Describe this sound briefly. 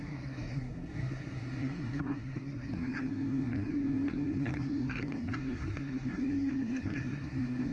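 Personal watercraft engine running at speed.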